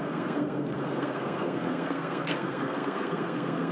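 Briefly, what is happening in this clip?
Storm wind and rain on a window: a steady rushing noise with scattered raindrop ticks.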